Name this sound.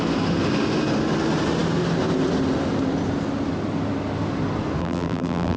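traffic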